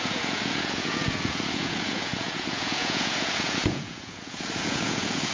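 Fireworks volley: many comet and fountain effects firing at once, a steady rushing hiss full of crackles. A sharp bang comes about three and a half seconds in, followed by a brief lull before the firing picks up again.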